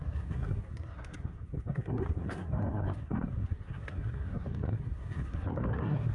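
Wind buffeting the action camera's microphone as an electric mountain bike descends a rough dirt trail at speed, with repeated short knocks and rattles from the bike over the ground.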